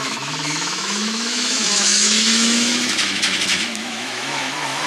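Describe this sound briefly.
Several rally cars in turn driving hard through a tarmac bend: their engines rev up and drop back in pitch through the gear changes as each one passes, with tyre squeal.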